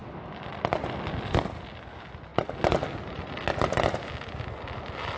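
Aerial fireworks shells bursting one after another: sharp bangs every second or so, several of them followed by a spray of crackling.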